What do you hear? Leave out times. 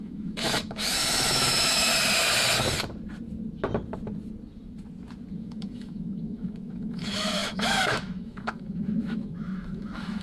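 Cordless drill with a countersink bit boring into plywood.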